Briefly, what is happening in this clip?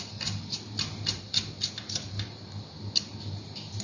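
Screwdriver driving small countersunk screws into the metal back plate of a stove-top log burner fan: a rapid run of small metallic clicks and ticks, with a low steady hum underneath.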